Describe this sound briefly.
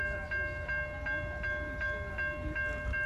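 Level crossing warning alarm sounding continuously while the boom gate is down, a steady multi-tone ring over a low rumble, heard from inside a car.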